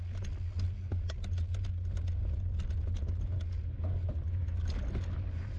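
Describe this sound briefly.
Mountain bike riding down a rocky dirt trail: tyres crunching over stones, and the bike rattling and clattering with many sharp knocks, over a steady low rumble.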